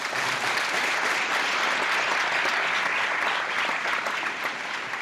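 Audience applauding, loud and dense, easing off near the end.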